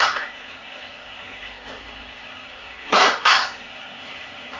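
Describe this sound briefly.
Light, sharp taps and clicks at irregular intervals, about fifteen in all and several in close pairs, over a faint steady hiss.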